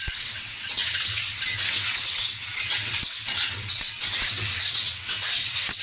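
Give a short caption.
A metal ladle scraping and clanking against an aluminium wok as clams are stir-fried and tossed, with their shells clattering and the pan sizzling.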